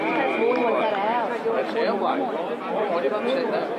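Several voices calling out and talking over one another, from players and spectators. A long, steady whistle blast carries on into the first second and then stops.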